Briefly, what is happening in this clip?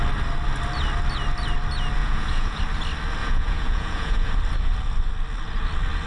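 Kubota M6040SU tractor's four-cylinder diesel engine running steadily under load, pulling a disc plough through dry soil.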